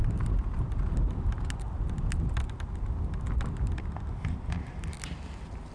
Old Sarum, Salisbury, UK - 057 Planning notice in the wind.